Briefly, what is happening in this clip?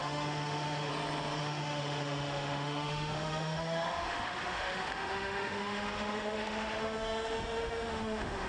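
Yamaha KT100 two-stroke kart engine with a Y-pipe exhaust, heard onboard at racing speed.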